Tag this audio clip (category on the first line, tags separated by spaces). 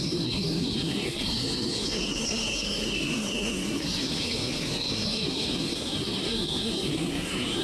Soundscapes > Nature
Dendrophone artistic-intervention natural-soundscape data-to-sound weather-data raspberry-pi nature field-recording phenological-recording alice-holt-forest soundscape sound-installation modified-soundscape